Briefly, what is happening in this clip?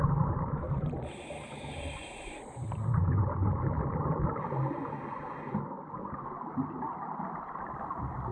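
A scuba diver breathing through a regulator underwater.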